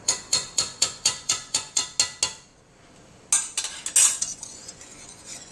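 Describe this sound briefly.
Wire whisk beating sauce in a stainless steel saucepan, its wires clinking against the metal sides: scattered clinks.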